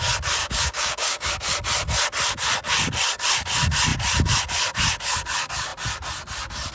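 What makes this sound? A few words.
sandpaper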